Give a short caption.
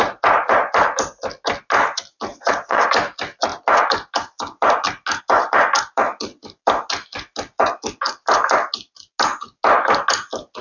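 Wooden pestle pounding in a small wooden mortar.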